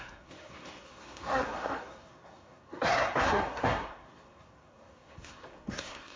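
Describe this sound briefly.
Metal hardware handled on a wooden tabletop.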